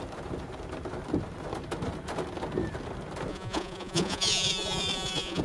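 A deer stag gives one high-pitched, wavering call lasting about a second, starting about four seconds in. Underneath is a steady background hiss with many scattered clicks and taps.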